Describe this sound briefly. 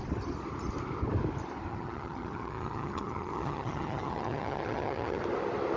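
Wind buffeting a phone microphone outdoors.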